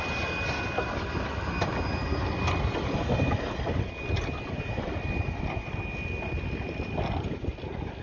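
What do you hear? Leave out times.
South Australian Railways T-class 4-8-0 steam locomotive T251 rolling slowly past at close range. A low rumble of wheels and running gear builds as it draws level.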